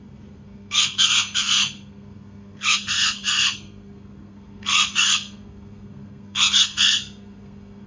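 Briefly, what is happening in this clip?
Indian ringneck parakeet screaming.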